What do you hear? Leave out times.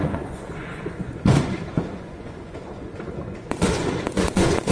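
Fireworks going off: sharp bangs and bouts of rapid crackling from bursting aerial shells.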